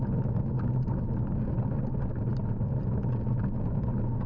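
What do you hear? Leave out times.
A steady motor hum that holds the same level throughout, with scattered faint clicks over it.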